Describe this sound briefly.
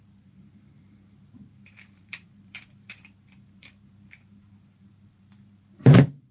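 Pyraminx puzzle being turned fast by hand: scattered light plastic clicks of its pieces.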